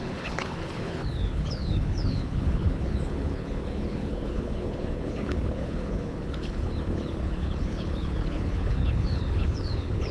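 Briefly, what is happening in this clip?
Outdoor ambience with birds calling in short, high, falling chirps over a steady background hiss.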